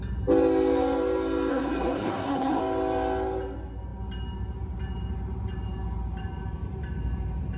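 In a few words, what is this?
train horn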